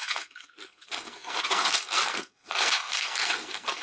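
Hands rubbing and twisting an inflated latex 260 modelling balloon, giving scratchy rubbing and rustling noises in uneven bursts, with a brief break about two and a half seconds in.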